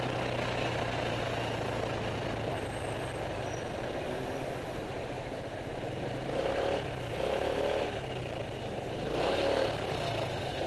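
Motorbike engine running steadily in slow, heavy traffic, with the engine and traffic noise swelling twice in the second half.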